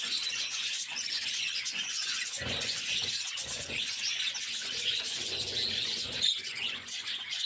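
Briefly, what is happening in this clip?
Budgerigar chicks in the nest making a continuous, high-pitched chorus of begging calls, the sound hungry chicks make while their mother feeds them.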